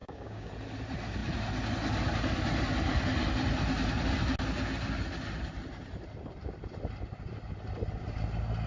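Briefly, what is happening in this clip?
Diesel tractor engine running steadily under load as it drives and pulls a Massey Ferguson 187V round baler through straw.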